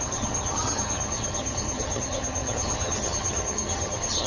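A cricket trilling steadily in a fast, even pulse at one high pitch, over a low background hum, with faint short chirps scattered around it.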